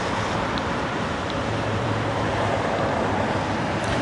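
Steady hiss of falling rain on an open street, with road traffic running underneath.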